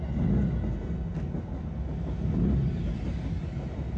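JR 205 series electric commuter train passing over a level crossing, a steady low rumble of the cars on the rails that swells about every two seconds.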